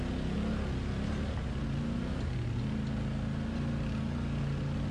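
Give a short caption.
ATV engine running steadily under the rider, its pitch stepping slightly up and down while riding over the trail.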